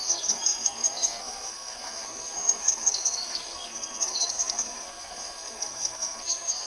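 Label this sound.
insects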